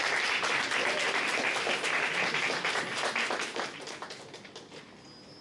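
Audience applause and hand clapping, dying away about four to five seconds in.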